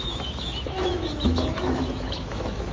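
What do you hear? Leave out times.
Ducklings feeding in a plastic basin: soft pecking and tapping of their bills on grain and plastic.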